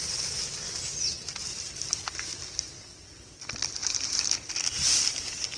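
Plastic wrap and plastic tag tape crinkling in the hands, with a few sharp clicks, over a steady high-pitched insect chorus.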